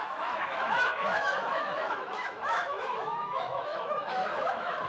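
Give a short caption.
A theatre audience laughing, many voices at once, loud and without a break.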